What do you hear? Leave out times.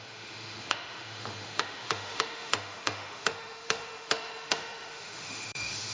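Wooden mallet striking a chisel to chop a mortise in a new timber beam.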